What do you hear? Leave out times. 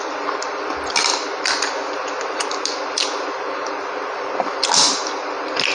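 Cooked mussel shells clicking and cracking as they are pried open and picked apart by hand: about eight short, sharp clicks at uneven intervals over a steady low hum.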